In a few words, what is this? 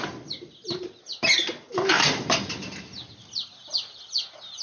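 chick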